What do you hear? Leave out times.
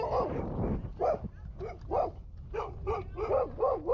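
Dog barking.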